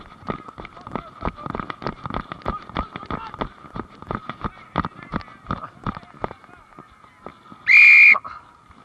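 Footfalls of a referee running on grass, thudding irregularly about three or four times a second, then one short, sharp blast of a referee's whistle about seven and a half seconds in, the loudest sound.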